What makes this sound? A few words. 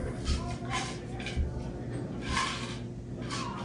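breathing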